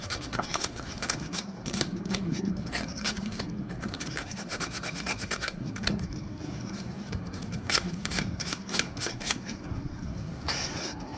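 Small strip of sandpaper rubbed in quick, uneven short strokes over the metal contact of a scooter's front brake-switch wiring connector, scraping to clean it. This is part of the repair of a stop lamp that does not light.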